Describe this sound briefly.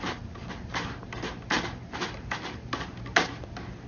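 Irregular small clicks and taps of hands working the snare strainer's clamp, pulling the plastic snare-wire strap tight and clamping it down.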